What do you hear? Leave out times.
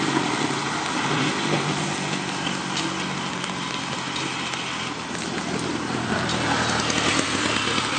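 A motor vehicle engine running on the road.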